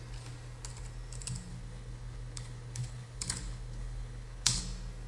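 Typing on a computer keyboard: a dozen or so scattered keystrokes at an uneven pace, with one louder click near the end, over a steady low hum.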